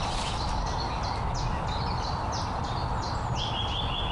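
Songbirds calling outdoors: a string of short high chirps, then a quick trill of repeated notes about three and a half seconds in, over a steady low background rumble.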